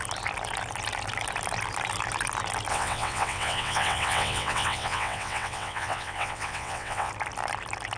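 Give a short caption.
Small resin Buddha tabletop fountain: a thin stream of water trickling from the bowl in the figure's hands into the lotus basin, a steady quiet splashing.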